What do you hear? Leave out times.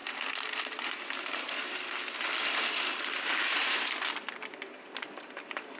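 Broken dry spaghetti shaken from a plastic packet into a pot of hot water.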